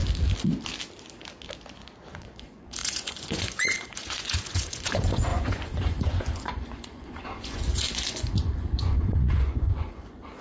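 Pitbull mix puppy moving about on a bed's blankets and playing with a plush duck squeaker toy: rustling and crinkling of fabric with soft thumps, and one short rising squeak about three and a half seconds in.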